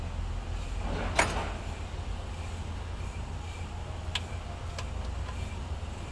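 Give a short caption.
Metal clinks and clanks of hand tools and fittings being worked on a diesel injection pump.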